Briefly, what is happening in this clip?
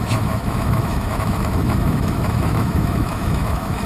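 Bicycle rattling and creaking as it rolls over a paved path, carried through a handlebar-mounted GoPro Hero 2, with wind rumbling on the microphone.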